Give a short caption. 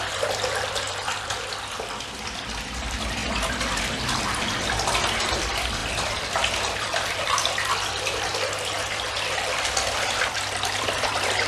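Water from the Geyser Peak cascading garden fountain splashing and trickling steadily as its pump pushes a bubbling jet up through the top rocks and the water spills down the rock tiers into the basin, with a steady low hum underneath.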